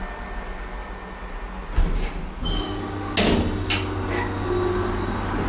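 Deve/Schindler hydraulic elevator: a dull thump about one and a half seconds in and a sharp clunk about halfway through, followed by a steady low hum.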